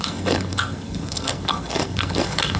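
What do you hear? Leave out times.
A potato chip being bitten and chewed: a run of faint, irregular crunches.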